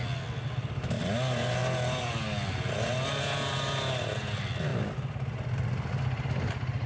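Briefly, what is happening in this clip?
Off-road dirt bike engines running: a steady engine drone, with bikes revving up and down as riders pass.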